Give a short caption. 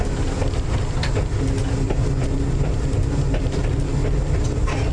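North Shore Line 749, an electric interurban car, running along the track as heard from inside the car. It makes a continuous rumble with a steady low hum, and scattered clicks and knocks from the wheels on the rails.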